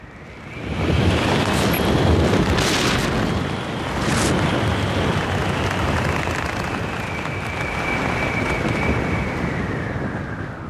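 Wind rushing over the camera's microphone as a skydiver flies an open canopy down on final approach toward the landing field. The rush swells about half a second in, carries a faint high whistle, and eases off near the end.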